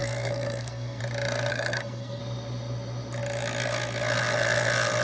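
Hand file rasping against a ring blank as it spins on a bench-grinder mandrel, over the steady hum of the grinder motor. The filing thins out in the middle and is louder in the last two seconds.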